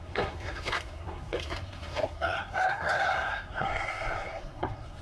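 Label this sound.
rooster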